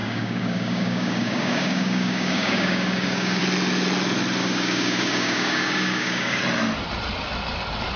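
Swedish Stridsvagn 104 tank's diesel engine running as the tank drives, a steady low drone. About seven seconds in the sound cuts abruptly to the Blastolene Special's Continental AV-1790-5B air-cooled V12 tank engine idling.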